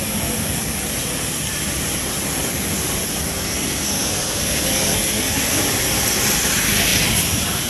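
Steady low rumble of street traffic, swelling for a couple of seconds near the end as a vehicle passes.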